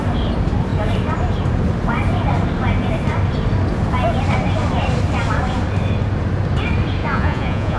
Broadcasting vans, Next to the street, Play basketball, Market consolidation sounds, Rode NT4+Zoom H4n